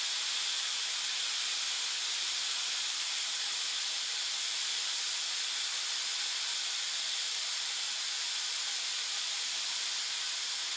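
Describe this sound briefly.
Two steam generator irons, a new Tefal Express Anti Calc and an older model, blasting steam from their soleplates at the same time.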